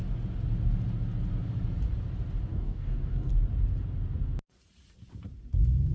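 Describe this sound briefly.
Exhaust of a 2023 Ram 1500 pickup through its aftermarket MBRP muffler, heard from inside the cab while driving.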